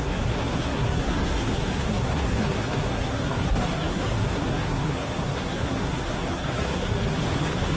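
Open-air ambience: a steady rushing noise, with one short thump about three and a half seconds in. A low steady hum comes in near the end.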